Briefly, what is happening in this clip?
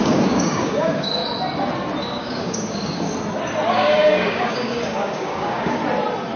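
Dodgeballs bouncing and smacking on a wooden gym floor, as a series of scattered sharp knocks, with players shouting and calling out; everything echoes in a large hall.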